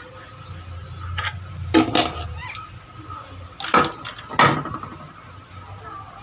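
Metal spoon clinking against dishes while sugar is spooned out: two sharp clinks about two seconds in, then three more about three and a half to four and a half seconds in.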